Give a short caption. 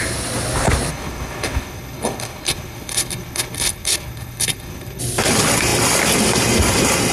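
Kitchen sounds of coffee being made: liquid poured into a ceramic mug.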